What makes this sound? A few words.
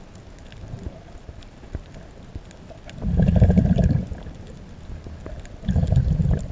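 underwater rumble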